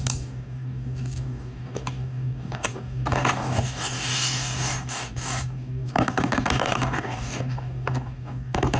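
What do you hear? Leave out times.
Hands tearing open and crinkling toy packaging, in irregular bursts of rustling with several sharp rips.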